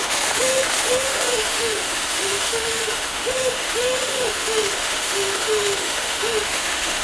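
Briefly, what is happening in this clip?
Live-steam model Willamette steam donkey working its winch to haul a log.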